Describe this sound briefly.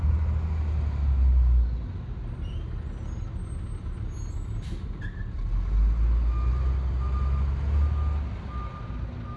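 Leach Alpha rear-load garbage truck at work: its engine rumbles and swells in repeated surges.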